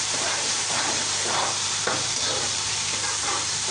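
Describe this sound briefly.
Sliced onions and carrots sizzling in hot ghee in a steel wok.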